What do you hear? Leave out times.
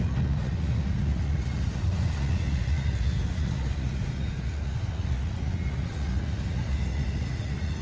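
Freight train of intermodal well cars rolling past, a steady low rumble of steel wheels on rail.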